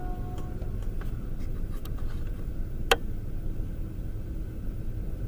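Steady low background rumble of an indoor room, with one sharp click about three seconds in and a few faint ticks.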